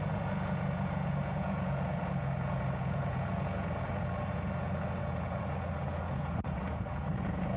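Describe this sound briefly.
Yamaha Tricity 300 scooter's engine running steadily while riding at cruising speed, with wind and road noise. The engine note drops slightly and recovers a couple of times as the speed eases.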